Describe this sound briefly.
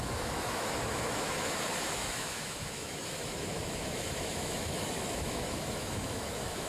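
Steady noise of ocean surf washing on the beach, mixed with wind buffeting the microphone.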